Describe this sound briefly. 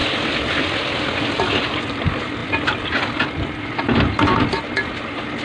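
Mince frying and sizzling in a stainless steel pot while a wooden spoon stirs it, with a few sharp knocks of the spoon against the pot.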